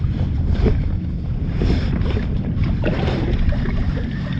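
Hangkai 12 hp outboard motor running steadily, pushing a small boat along, with water washing past the hull.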